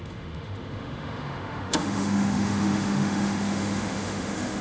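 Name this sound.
backgauge motor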